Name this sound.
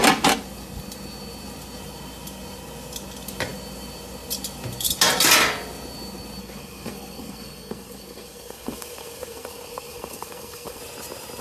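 pot lid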